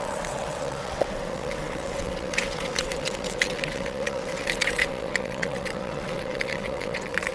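Longboard wheels rolling on smooth asphalt: a steady hum over a low rumble, with many small irregular clicks and ticks.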